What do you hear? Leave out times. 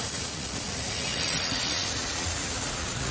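Double-stack intermodal well cars rolling past on steel rails: a steady low rumble of wheels.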